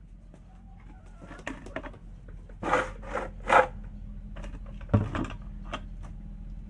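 Plastic bucket and lid being handled on a tiled floor: a few short knocks and scrapes, clustered in the middle and once more about five and a half seconds in, over a faint steady hum.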